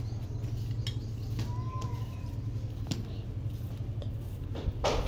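Small kitchen knife slicing through an onion held in the hand, giving scattered faint crisp clicks over a steady low rumble, with a louder rustling burst near the end.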